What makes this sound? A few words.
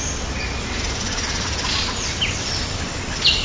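insects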